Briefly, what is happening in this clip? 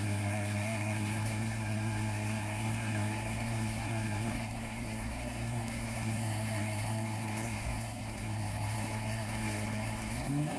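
Twin-turbocharged 6.2-litre V8 of a 2014 C7 Corvette running steadily at the drag strip start line.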